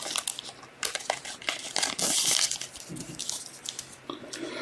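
Soft crinkling and rustling of a clear plastic card sleeve and trading cards being handled, with scattered sharp clicks and a brief louder crinkle about two seconds in.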